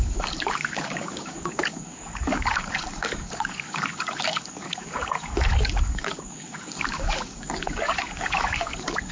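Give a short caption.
Kayak paddling on calm water.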